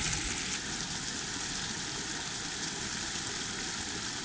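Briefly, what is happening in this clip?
A shallow mountain stream rushing and splashing over rocks.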